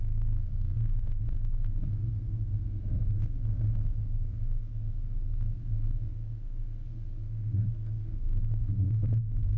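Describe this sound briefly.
Muffled low rumble of a car driving slowly, heard through a sealed camera waterproof housing that blocks most of the sound, with scattered light clicks and knocks.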